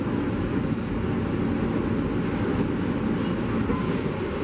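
R143 subway train running: a steady, loud rumble of wheels on rail.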